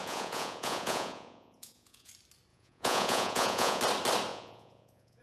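Pistol shots echoing in an indoor range: a quick string of shots in the first second, a short pause, then a fast string of about six or seven shots about three seconds in, each trailing off in reverberation.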